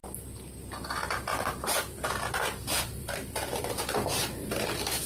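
Scissors snipping through folded paper, a quiet run of short cuts about two or three a second, starting about a second in. The blades are cutting parallel slits along ruled lines in the folded sheet.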